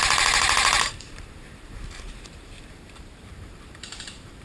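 Airsoft M16 replica firing a full-auto burst, an even rattle of about fifteen shots a second that stops about a second in.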